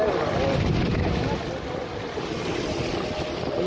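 Wind rushing over the microphone of a phone held out of a moving car's window, with road noise under it and a stronger gust about a second in. Voices are faintly audible at the start and end.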